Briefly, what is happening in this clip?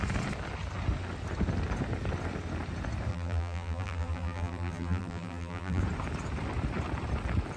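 Truck driving on a gravel road.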